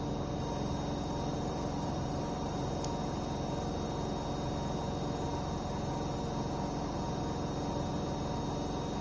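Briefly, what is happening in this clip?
Zanussi ZWT71401WA washer-dryer on its 1400 spin with a load of soaking-wet towels: a steady motor whine over a low hum, holding an even speed throughout.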